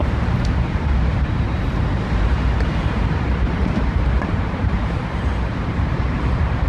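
City street background: a steady low traffic rumble, with a few faint clicks and one sharp click about four and a half seconds in.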